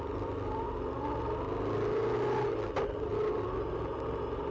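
Motorcycle engine running while riding along a road, steady with its pitch rising a little about half a second in; a single sharp click about two and a half seconds in.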